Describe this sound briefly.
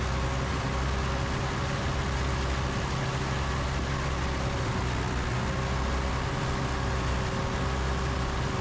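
Heavy engine running steadily at constant speed, a low drone with a steady whine above it.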